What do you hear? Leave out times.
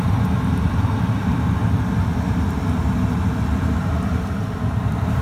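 A steady low rumble.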